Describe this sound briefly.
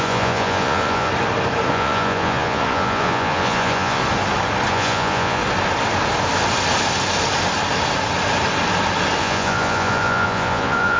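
Track tamping machine and ballast regulator running steadily as the track is leveled and tamped, a continuous heavy machinery drone.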